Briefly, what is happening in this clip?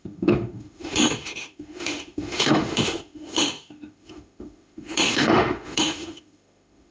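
A kitchen knife cutting raw potatoes into cubes over a ceramic plate: a run of short, sharp clicks and taps as the blade goes through the potato and knocks against the plate, with a couple of brief pauses.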